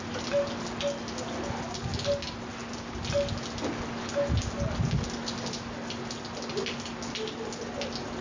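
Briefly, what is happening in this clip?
Steady rain falling on a pool and patio, with many irregular drips and short pitched plinks, over a steady low hum.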